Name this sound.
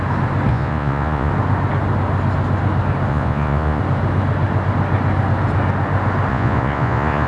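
car engine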